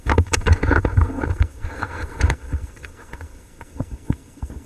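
Handling noise of an action camera: a run of loud, close knocks and clicks over a low rumble, bunched in the first two and a half seconds, then fainter scattered ticks.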